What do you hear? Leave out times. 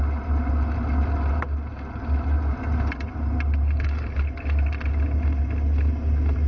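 Ultralight aircraft engine running as it taxis, with a heavy rumble of wind on the microphone.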